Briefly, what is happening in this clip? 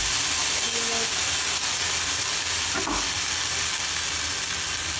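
Tomato wedges and garlic sizzling in oil in a stainless steel frying pan, with a steady high hiss.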